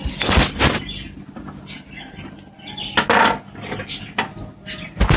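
A zucchini being hollowed out with a thin metal corer, scraping through the flesh. There are three sharp knocks or clicks: about half a second in, around the middle, and near the end.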